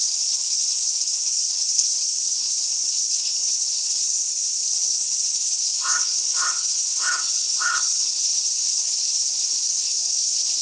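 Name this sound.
crow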